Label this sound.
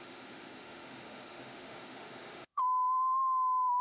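test tone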